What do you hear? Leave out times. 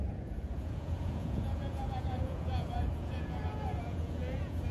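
Steady low rumble of vehicle engines running, with scattered distant voices.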